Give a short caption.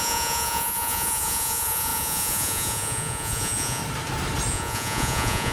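Union Pacific double-stack container freight train passing close by: a steady high-pitched squeal with the locomotive's rumble.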